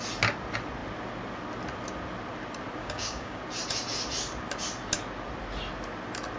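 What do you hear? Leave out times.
Small clicks and light scraping of hand tools on a camcorder lens assembly.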